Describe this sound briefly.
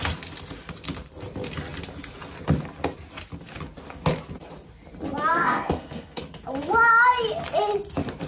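Cardboard box being handled: scattered rustles, taps and sharp clicks as hands work on its surface.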